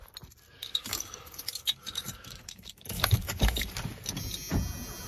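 A bunch of keys jangling and clicking against the steering column as the ignition key is worked into the ignition and turned, with a few low knocks in the second half.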